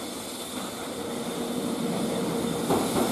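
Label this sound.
freight train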